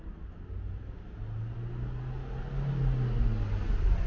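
A motor vehicle approaching along the street. Its engine hum and tyre noise grow steadily louder toward the end.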